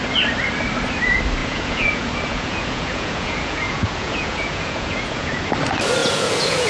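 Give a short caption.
Songbirds singing in a dawn chorus: many short chirps and phrases over a steady outdoor hiss. The background changes abruptly a few times.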